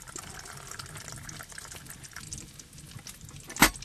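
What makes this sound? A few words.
frying pan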